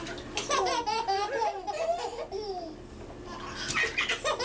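Babies laughing in bouts of quick, pulsing giggles and belly laughs, loudest about half a second in and again about three and a half seconds in.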